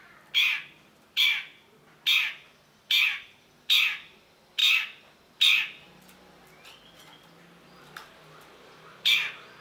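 Long-tailed shrike (cendet) calling loudly: a run of eight harsh calls a little under a second apart, then after a pause one more, followed near the end by a few faint, soft whistled notes.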